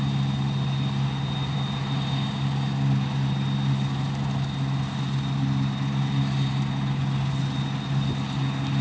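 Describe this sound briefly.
Deutz-Fahr 5690 HTS combine harvester running steadily under load while cutting spring barley: a loud, even engine hum with a constant high whine above it and the noise of the working machinery.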